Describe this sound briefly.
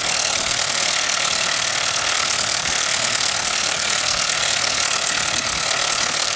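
The reproduction 1909 Wright Military Flyer's four-cylinder engine running steadily on the ground, turning its two propellers.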